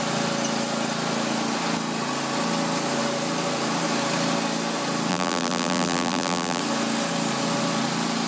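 Exmark Lazer Z zero-turn mower engine running steadily under way, its pitch wavering slightly.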